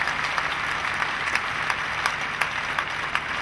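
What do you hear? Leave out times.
Crowd applauding: a dense, steady patter of many hands clapping, over a low steady hum.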